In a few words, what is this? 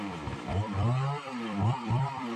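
engine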